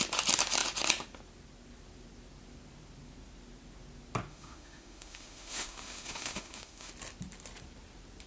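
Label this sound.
packaging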